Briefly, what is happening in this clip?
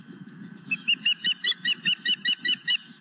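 Osprey calling: a run of about nine sharp, evenly spaced whistled chirps.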